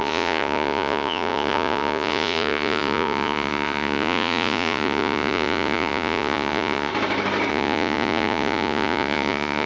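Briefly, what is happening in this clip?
Tractor's diesel engine running steadily, heard close from the driver's seat.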